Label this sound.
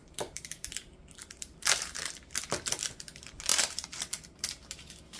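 plastic wrapper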